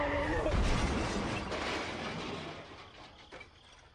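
A loud crash with a low thump about a second in, fading away over the next few seconds, as the toy tractor and its watermelon trolley overturn into the muddy ditch.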